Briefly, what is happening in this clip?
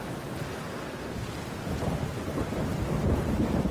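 Steady rain with thunder.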